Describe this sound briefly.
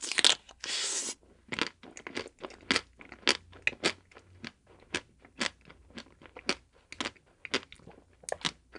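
Close-miked biting, crunching and chewing of a chocolate-and-almond-coated ice cream bar, the hard chocolate shell cracking in quick, irregular crunches.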